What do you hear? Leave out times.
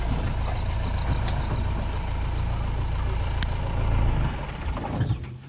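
A moving vehicle's steady, loud rumble of engine and road noise.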